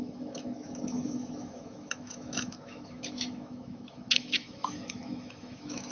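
Red felt-tip marker drawing lines: a string of short, irregular scratchy strokes with small gaps between them, over a faint steady hum.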